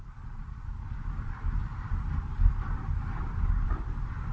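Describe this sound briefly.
Low, steady room rumble with faint, muffled speech from across the room, slowly growing louder.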